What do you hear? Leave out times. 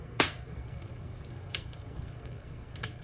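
Wood fire in a fireplace crackling, with sharp irregular pops, some much louder than others, over a steady low hum.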